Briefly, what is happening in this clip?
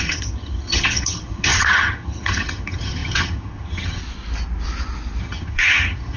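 Scattered crunches, knocks and clinks of debris, glass and metal junk being stepped on and shifted underfoot.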